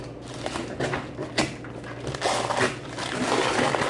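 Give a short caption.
Cardboard box being opened by hand.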